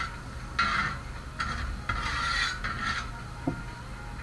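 A metal spatula scraping and pushing food across a Blackstone griddle's flat-top cooking surface, in a string of short, irregular rasping strokes.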